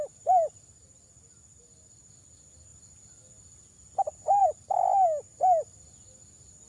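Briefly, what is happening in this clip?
Spotted dove (tekukur) cooing.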